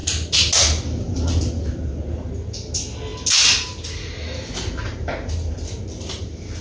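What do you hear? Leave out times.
Party balloons being handled and set out by hand, with scattered sharp taps and knocks.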